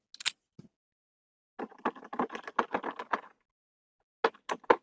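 Clicking and rattling of small metal parts as a blender's electric motor is handled and a screwdriver works on a screw in its frame: single clicks at the start, a quick run of clicks from about two to three and a half seconds in, and a few sharper clicks near the end.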